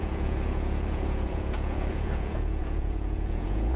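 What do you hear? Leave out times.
Porsche Cayman S 3.4-litre flat-six engine and exhaust: the revs drop into a low, steady idle.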